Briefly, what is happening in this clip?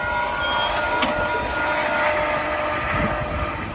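Loaded Union Pacific coal train passing a grade crossing: the aluminum coal cars' wheels rumble steadily over the rails, with a sustained high-pitched ringing of steel wheels on rail above the rumble.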